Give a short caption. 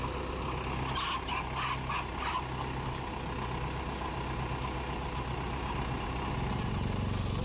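Farm tractor's diesel engine running steadily while it works the hydraulic tipper that lifts a loaded trolley to dump its gravel.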